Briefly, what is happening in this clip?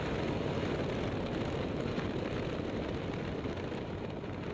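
Motorcycle engine pulling uphill under a steady rushing noise.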